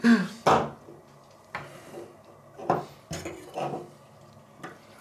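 Handling noises of a rolled baking-paper cone being squeezed to press the last sausage meat into the Weißwurst casing: crinkling paper with a few knocks and clinks on the wooden table, coming in short separate bursts.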